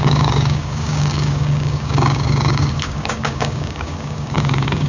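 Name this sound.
cat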